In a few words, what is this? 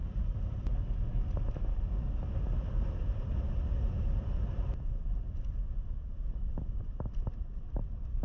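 motorcycle wind noise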